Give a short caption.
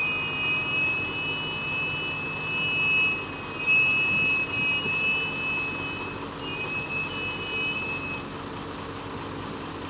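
SDLG wheel loader running.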